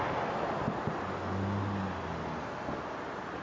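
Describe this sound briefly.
Aerial firework shells bursting: a string of sharp bangs at irregular intervals.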